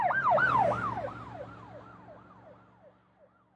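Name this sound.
siren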